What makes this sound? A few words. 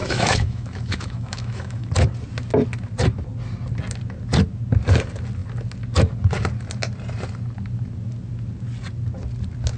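slime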